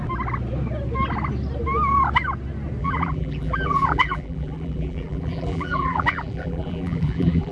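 Domestic turkey toms gobbling: about five short, warbling gobbles a second or two apart.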